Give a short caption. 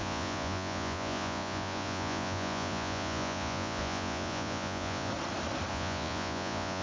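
Fast stream water rushing over rocks in a small rapid, a steady loud wash of white water close to the microphone.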